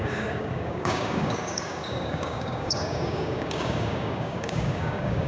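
Badminton rackets striking a shuttlecock during a rally: a few sharp hits spaced a second or two apart, with short high squeaks of court shoes on the hardwood floor, echoing in a large sports hall.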